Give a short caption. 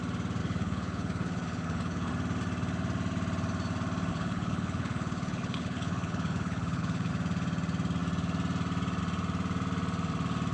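Motorised outrigger boat's engine running steadily, with an even, unchanging pitch.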